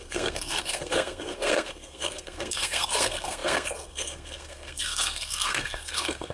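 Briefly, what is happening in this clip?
Packed powdery ice being bitten and chewed right at the microphone: dense, irregular crunching and crackling throughout.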